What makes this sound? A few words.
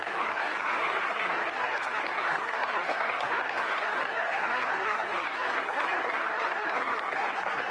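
audience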